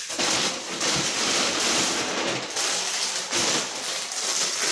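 Plastic packaging rustling and crinkling as a mailer bag is rummaged and a bagged item is pulled out, with one sharper knock a little after halfway.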